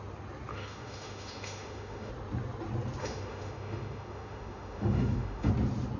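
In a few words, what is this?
safety razor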